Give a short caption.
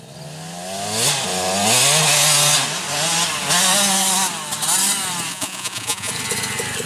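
Dirt bike engines revving hard, the pitch rising and falling with the throttle as the bikes climb and turn in loose sand.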